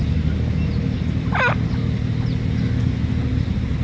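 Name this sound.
francolin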